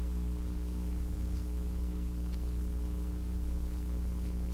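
Steady low background hum made of several even tones, with a couple of faint ticks.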